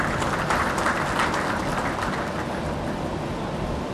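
Light applause from an audience, thinning out after about two seconds, over a steady low background rumble.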